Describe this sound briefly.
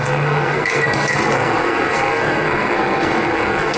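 Pakoras deep-frying in hot oil in a steel kadai, a steady sizzle, with a metal skimmer clinking sharply against the pan a dozen or so times as the fritters are turned and lifted out.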